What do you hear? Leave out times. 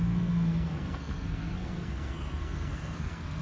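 Low, uneven outdoor vehicle rumble that swells and fades.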